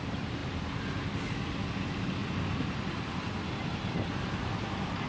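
Steady street traffic noise with wind rumbling on the microphone.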